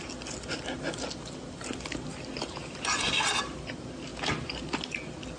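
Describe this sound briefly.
Fork and knife clicking and scraping on a dinner plate, with chewing, over a steady low background hum.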